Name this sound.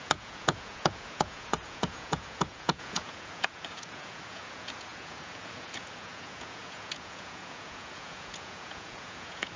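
hatchet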